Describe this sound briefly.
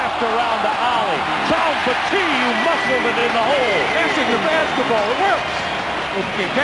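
Basketball arena game sound: a steady crowd noise of many voices, with a basketball bouncing on the hardwood court.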